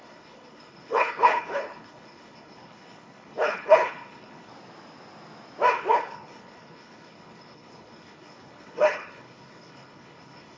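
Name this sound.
dog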